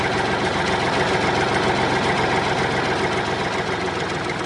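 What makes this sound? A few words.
excavator engine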